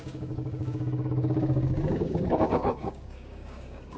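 Film soundtrack: a low, steady droning sound that grows louder, then a louder, harsher burst about two and a half seconds in, before it drops back.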